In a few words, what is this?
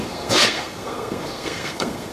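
room tone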